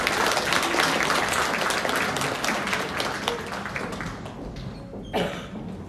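Audience applauding, the clapping thinning and fading away over about four seconds. A single brief thump sounds about five seconds in.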